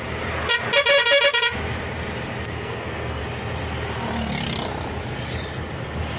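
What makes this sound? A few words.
truck horn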